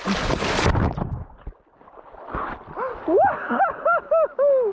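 A man plunges into cold lake water with a loud splash and thrashes as he swims, then lets out a quick string of short, high yelps near the end.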